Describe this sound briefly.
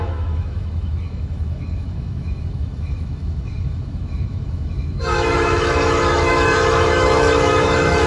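Norfolk Southern diesel locomotive's air horn sounding a chord in blasts for a grade crossing.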